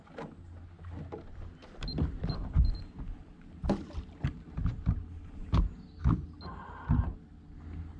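Small boat moving under a quiet motor, a steady low whirr typical of an electric trolling motor, with repeated knocks and clatters of gear against the hull.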